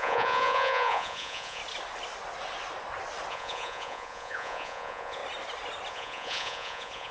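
An African elephant trumpets once, a loud call about a second long that bends in pitch, just after the start. A steady low background hiss follows.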